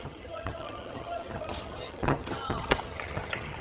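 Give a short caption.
Amateur boxing bout: irregular sharp thuds and slaps of gloved punches and boxers' feet on the ring canvas, with voices shouting from ringside.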